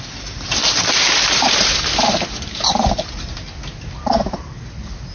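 A loud burst of rustling about half a second in, then four short, low bird calls spaced over the next few seconds, heard while a coucal hunts a pigeon chick in the undergrowth.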